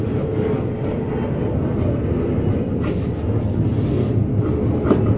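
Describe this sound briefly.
Scissors cutting print fabric on a table, with a few short sharp snips or clicks.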